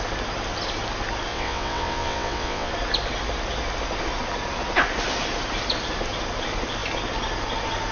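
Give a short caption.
Steady background hiss of indoor ambience.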